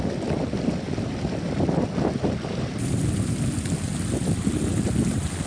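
Stream water rushing and splashing down a small cascade between rocks, a steady close-up rush with constant small surges.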